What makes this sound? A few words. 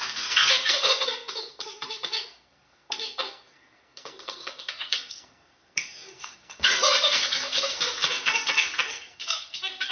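baby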